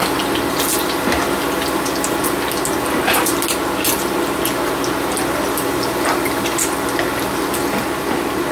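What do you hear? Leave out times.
Bacon sizzling in a nonstick pan, with frequent sharp pops of spitting fat and the occasional click of metal tongs against the pan, over a steady low hum.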